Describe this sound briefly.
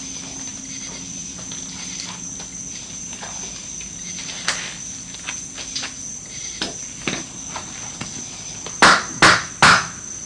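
Plaster investment mold being chipped and broken off a cast aluminum piece with a metal tool: a quick run of five sharp knocks, scattered lighter knocks.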